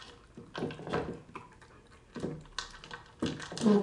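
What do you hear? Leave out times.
A Weimaraner eating dry dog food from a plastic bowl with a large slow-feeder ball in it.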